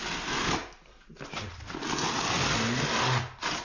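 Several layers of wetted paper wallpaper being torn and peeled off a plastered wall, in two ragged rips: a short one, then after a brief pause a longer one of about two seconds.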